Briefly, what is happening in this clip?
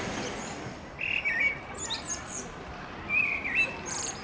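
A steady murmur of people and street noise.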